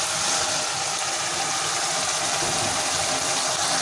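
Thick taro-root (arvi) curry cooking in an aluminium pot over a gas flame, a steady sizzling and bubbling hiss as the oily masala fries in the last stage of cooking.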